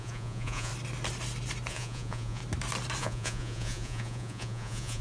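Soft rustling and a few light clicks of a paper sticker sheet being handled over an open planner, over a steady low hum.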